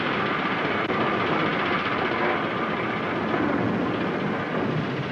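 Twin piston engines of a bomber droning steadily, an even noisy drone with no breaks.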